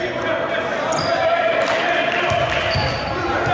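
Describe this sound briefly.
Several voices of players and spectators talking and calling out in a large echoing gym, with sharp thumps of a volleyball being hit or bounced on the hardwood floor.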